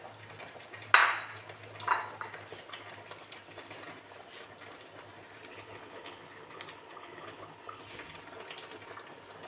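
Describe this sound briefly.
Silicone spatula stirring a thick carrot, rice and milk mixture in a metal karahi.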